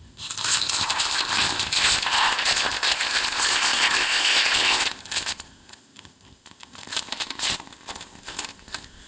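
Paper burger wrapper crinkling as a hand peels it back and lifts the burger from its takeout box. A dense stretch of crackling lasts about four seconds, followed by a few scattered crinkles.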